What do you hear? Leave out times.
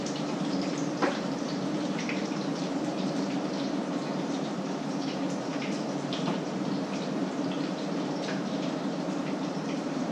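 Food frying in a pan, a steady sizzle with scattered crackles and pops, and a few sharp clinks of a utensil against the pan. A steady low hum runs underneath.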